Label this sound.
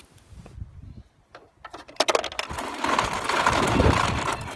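pull toy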